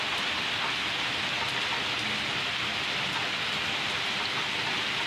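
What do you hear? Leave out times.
Hail storm: hailstones and rain pelting the ground in a steady, dense patter, with scattered sharper ticks.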